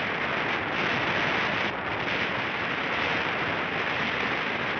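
Strong wind buffeting the microphone in a steady rush, over choppy lake water lapping at the grassy shore.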